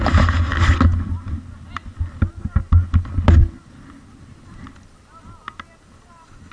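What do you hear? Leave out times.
Low rumbling and sharp knocks on a body-mounted action camera's microphone, from wind and the rider's movement in snow gear.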